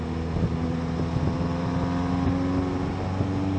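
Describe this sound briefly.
Motorcycle engine pulling at road speed over a steady rush of wind and road noise.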